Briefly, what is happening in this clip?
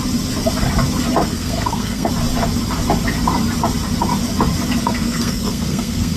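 A long plastic spoon stirring beer-kit wort in a plastic fermenting bucket: irregular light knocks and scrapes of the spoon against the bucket's sides and bottom, with liquid sloshing. A steady low hum runs underneath.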